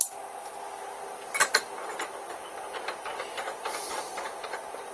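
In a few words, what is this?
tool handling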